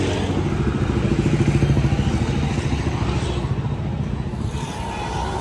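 A small motor vehicle's engine running close by in street traffic. It grows louder to a peak about two seconds in, then eases off.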